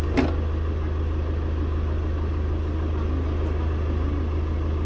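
Steady low engine and road rumble inside a kindergarten shuttle bus's cabin, with a single short click about half a second in.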